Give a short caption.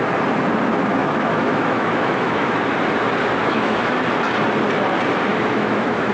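Steady hiss of the steam locomotive 46100 Royal Scot standing at the platform with its train.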